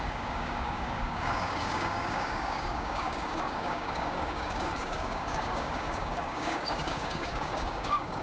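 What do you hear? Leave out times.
Crawler bulldozer's diesel engine running steadily under load, with repeated metallic clanking from its steel tracks as it pushes and spreads dirt.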